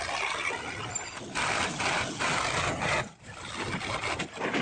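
Diesel engines of a Sonalika DI 42 tractor and a JCB 3DX backhoe loader running as the backhoe loads soil, with louder noisy stretches about one and a half and two and a half seconds in. The sound changes abruptly several times, and near the end there is a steadier engine hum.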